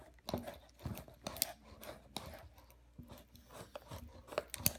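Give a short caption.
Snap-off utility knife cutting and sawing through a Timberland boot's leather upper: irregular scraping, crunching and tearing with many small clicks and knocks, and one sharper, louder knock late on.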